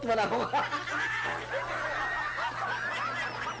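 A woman laughing in a run of giggles, heard over a video-call line, stopping just before the end.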